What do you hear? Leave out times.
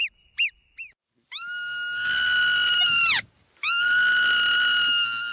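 Marmot whistles: about eight short, shrill alarm chirps that rise and fall, in two quick series.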